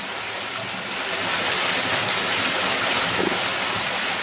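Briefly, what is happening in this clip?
Steady rush of water from a thin waterfall pouring into a rock pool, with a few faint splashes from a person wading through the pool.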